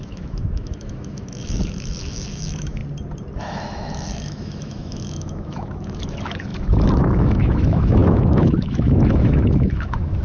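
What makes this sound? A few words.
boat noise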